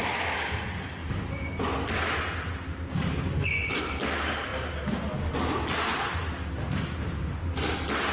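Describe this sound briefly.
Squash rally.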